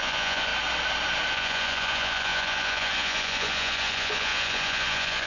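MONOMONO 1800-watt ionic hair dryer running steadily on its hot setting: a continuous rush of blown air with a faint high motor whine.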